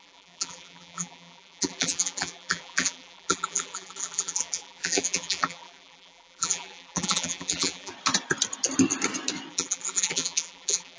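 Typing on a computer keyboard: quick runs of key clicks in irregular bursts, broken by short pauses, one of about a second just before the middle.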